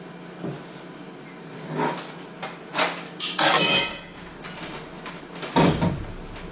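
Kitchenware being handled on a wooden counter: several light clinks and knocks, then a clatter with a ringing metallic tone about three and a half seconds in, at a stainless steel bowl. A heavier knock comes near the end.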